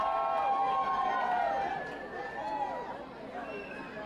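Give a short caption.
Audience chatter between songs.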